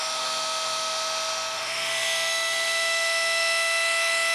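Electric inflation pump, powered off a vehicle's battery, running steadily with a high motor whine and rushing air as it blows up a pontoon boat tube. The air rush grows brighter and slightly louder about two seconds in.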